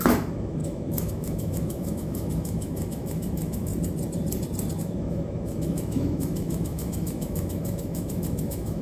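Grooming scissors snipping through a Maltipoo puppy's facial fur: a quick, even run of crisp snips, broken by a couple of short pauses, over a steady low background hum.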